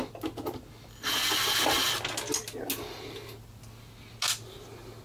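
Screwdriver work on a screw in a UPS's metal case: scattered clicks, then a rasping scrape from about a second in that lasts about a second and a half, and a sharp click near the end.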